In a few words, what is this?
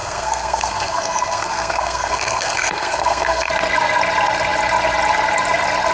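aquarium filter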